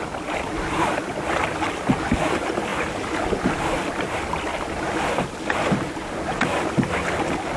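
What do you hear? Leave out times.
Small waves lapping and splashing against a kayak's hull.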